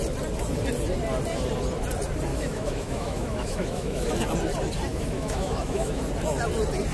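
Outdoor crowd chatter: many people talking at once in a steady, even hubbub of overlapping voices, with no single voice standing out.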